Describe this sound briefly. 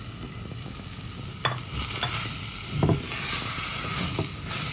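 Sliced apples sizzling in a hot pan of melted butter, sugar and cinnamon.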